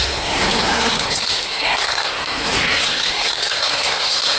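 Clear plastic packaging crinkling and rustling as it is handled, with many small irregular crackles.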